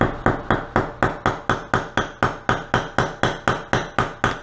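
Small wooden-handled hammer tapping a part into a Carter mechanical fuel pump's metal body during reassembly. The strikes are quick and even, about four a second.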